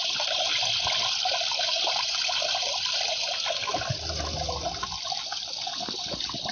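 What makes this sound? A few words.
running water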